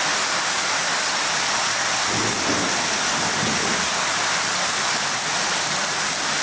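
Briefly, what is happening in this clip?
Hailstorm with heavy rain pelting down in a loud, steady hiss.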